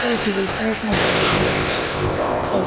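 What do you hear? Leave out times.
Voices talking in a large, echoing boxing gym.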